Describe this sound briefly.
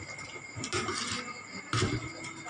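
Eating sounds from a ceramic bowl of seafood papaya salad taken by hand.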